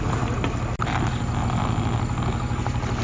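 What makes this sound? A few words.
insects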